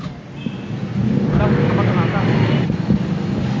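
A motor vehicle's engine rumbles, swelling about a second in and holding steady for a couple of seconds, with faint voices in the background.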